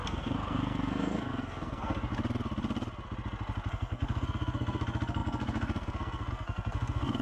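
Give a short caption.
KTM dirt bike engine revving up and down with the throttle as it is ridden up a rocky trail.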